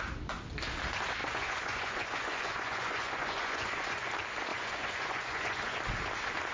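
Audience applause: a few scattered hand claps, then steady crowd clapping from about a second in.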